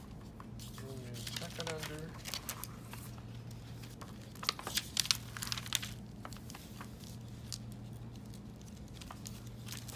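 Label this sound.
paper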